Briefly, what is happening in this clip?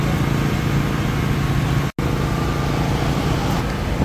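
Steady low mechanical hum over a wash of outdoor street noise.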